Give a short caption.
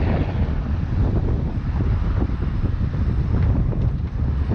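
Heavy diesel tow truck engine running steadily with a constant low hum, with wind buffeting the microphone.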